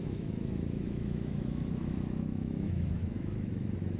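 Street traffic: vehicle engines running close by in slow, held-up traffic, a steady low rumble with a faint engine hum that swells in the middle.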